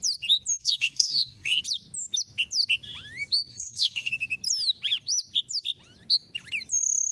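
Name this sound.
canary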